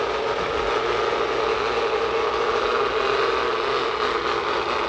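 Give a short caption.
Ecovacs Deebot robot vacuum running as it moves across a hardwood floor, a loud, steady whirring with a held droning tone. This is a horrible noise from a worn unit with a lot gone wrong with it.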